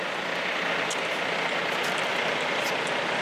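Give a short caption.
Steady street traffic noise with vehicle engines running, growing gradually louder.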